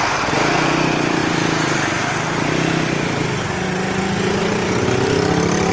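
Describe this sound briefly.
Motorcycle engine running under way, heard from the rider's position with wind and road noise.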